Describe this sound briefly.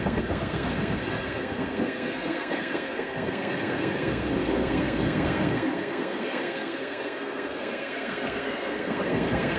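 Freight train of tank cars rolling past close by: steel wheels rumbling and clattering over the rails, swelling and easing as the cars go by, with a thin high squeal from the wheels.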